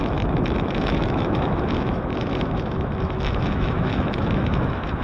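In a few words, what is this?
wind noise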